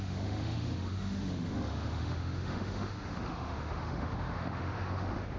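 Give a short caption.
Motorcycle engine pulling away from a standstill and accelerating through the gears.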